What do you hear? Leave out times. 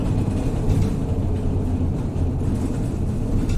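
Inside a MAZ-103 city bus.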